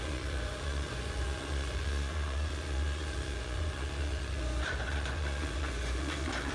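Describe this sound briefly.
Hydraulic excavator working: its diesel engine runs steadily while the machine digs.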